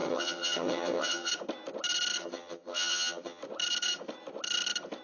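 Dot-matrix printer printing: a short whir at the start, then six even buzzing passes of the print head, each about a third of a second long and just under a second apart.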